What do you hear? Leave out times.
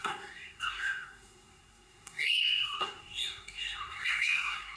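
Yellow budgerigar chattering.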